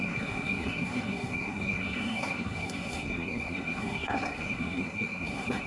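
Night insects trilling steadily at a high pitch, over a low steady hum. Two short clinks of tableware, one a little past four seconds in and a softer one near the end.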